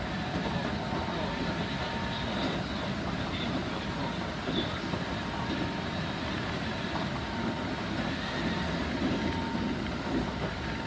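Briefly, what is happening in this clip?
Keisei Oshiage Line commuter train running along the track, heard from inside the front car: a steady rumble of wheels on the rails, with a faint steady whine above it.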